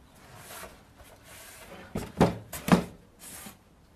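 Polystyrene beehive box being handled on a workbench: a soft rubbing as a rag wipes it, then four quick knocks and clunks in about a second as the box is shifted and set down.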